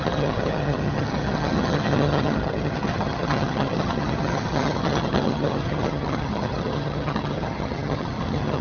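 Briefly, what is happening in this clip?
Empty open-top hopper cars of a short-line freight train rolling past close by, a steady loud rolling noise with the wheels clicking over rail joints.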